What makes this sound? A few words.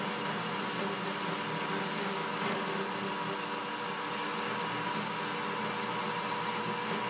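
metal lathe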